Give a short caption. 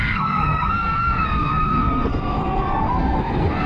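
Several riders screaming at once, held, rising and falling cries, as the Silver Star roller coaster train drops down its first drop, over loud wind rush on the microphone.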